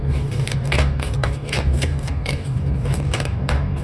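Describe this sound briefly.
A deck of tarot cards being shuffled by hand: a long run of quick, irregular card flicks and slaps.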